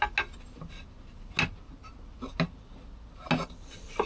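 Wooden dowels and a wooden hatchet handle being handled and fitted together: scattered light clicks and knocks, about seven in all, with one sharper tap a little after a second in.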